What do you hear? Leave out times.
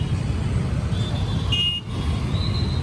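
Street traffic with a steady low rumble and several short, high-pitched horn toots.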